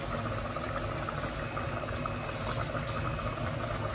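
Mutton stock and masala boiling steadily in a stainless steel pot as raw rice is poured in from a glass bowl.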